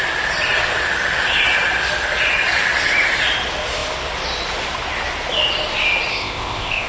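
Birds chirping in short repeated calls over a steady hiss of outdoor background noise, with a thin steady high tone that stops about halfway through.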